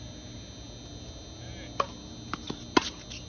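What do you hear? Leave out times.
Tennis ball being hit by rackets and bouncing on a hard court during a doubles rally.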